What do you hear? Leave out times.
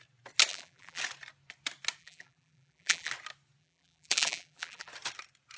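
Hands working on an old smartphone: irregular clicks, taps and crinkling of small hard parts and packaging being handled.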